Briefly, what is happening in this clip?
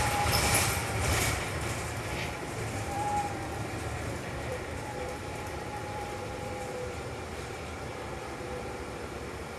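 Interior noise of a New Flyer XD40 diesel city bus.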